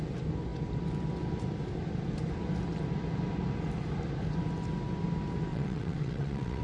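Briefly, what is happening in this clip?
Steady low mechanical rumble, like engines or heavy machinery running.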